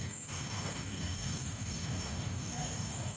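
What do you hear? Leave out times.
Outdoor natural ambience.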